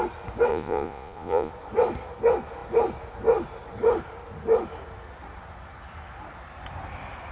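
Basset hound barking repeatedly at a deer, about ten barks at roughly two a second, stopping about five seconds in.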